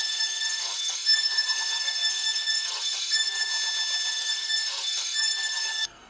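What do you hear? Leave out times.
X-Carve CNC spindle running at speed while a V-carving bit engraves wenge wood.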